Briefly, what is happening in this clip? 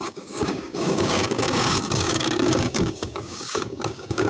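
Cardboard packaging scraping and rustling as an inner cardboard piece is slid out of a figure box by hand, with small clicks and taps.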